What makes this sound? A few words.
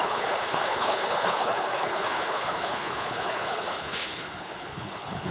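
electric train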